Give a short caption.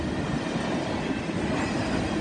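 CP grain train of covered hopper cars rolling past close by: a steady rumble and clatter of steel wheels on the rail.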